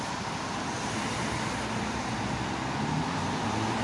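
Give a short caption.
B2-class articulated tram arriving at a stop, rolling in on its rails and slowing, mixed with passing road traffic. It grows louder as it draws alongside.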